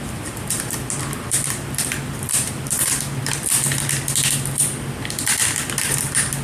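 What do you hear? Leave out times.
Plastic wrapper of a Pokémon card pack crinkling and crackling as it is worked and torn open by hand, a hard-to-open pack.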